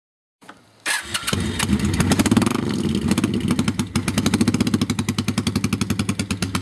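2003 Kawasaki Vulcan motorcycle's twin-cylinder engine starting: a brief crank about half a second in, then it catches. It runs up a little for a second or so and settles into a steady, pulsing idle.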